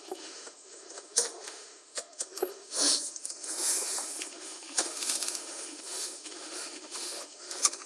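Irregular rustling, crunching and rattling as the motorcycle moves over dry leaves with its engine silent. Near the end, just after a sharp knock, the Honda CD90's small single-cylinder engine starts and keeps running steadily.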